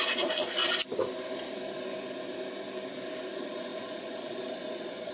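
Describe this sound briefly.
Hand-finishing a small wood carving with a thin file or scraper and sandpaper: quick, uneven rasping strokes on the wood.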